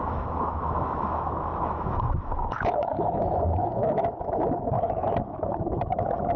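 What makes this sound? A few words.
water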